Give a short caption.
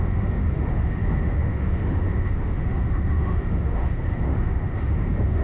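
Electric commuter train running at speed, heard from inside the passenger car: a steady, loud rumble of wheels on rails with a thin, steady high whine over it.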